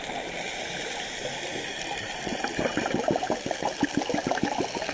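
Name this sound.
scuba bubbles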